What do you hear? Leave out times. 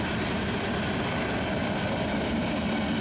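Freight train cars, covered hoppers and boxcars, rolling past on the rails: a loud, steady rumble and rattle of wheels and car bodies that does not let up.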